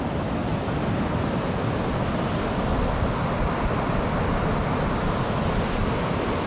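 Steady rushing noise of strong wind buffeting the microphone, mixed with the river running through the rocky gorge below.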